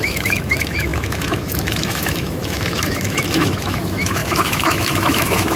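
Waterbirds (mallards and mute swans with cygnets) crowding for food. There are thin, high peeping calls, a quick run of about five in the first second and a few more later. Splashing rises near the end as birds scramble in the water.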